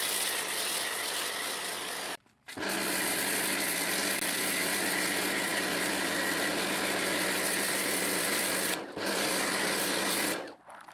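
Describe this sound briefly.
Pressure washer running with a snow foam lance: its motor runs steadily under the hiss of foam being sprayed. It cuts out briefly a few times.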